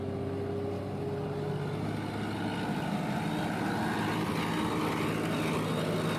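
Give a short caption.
Sonalika DI 45 RX tractor's diesel engine working hard as it pulls a trailer loaded with soil.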